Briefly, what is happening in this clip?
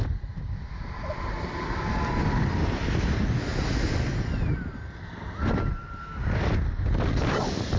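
Wind buffeting the microphone of a camera mounted on a Slingshot reverse-bungee ride capsule as it is launched and bounces on its cords, a heavy rumbling rush that swells and drops in gusts.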